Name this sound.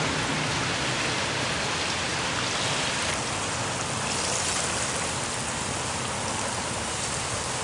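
creek water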